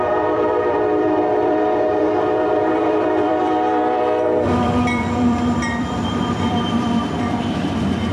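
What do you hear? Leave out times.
Norfolk Southern diesel freight locomotive's air horn blowing for a grade crossing: a blast, a short blast.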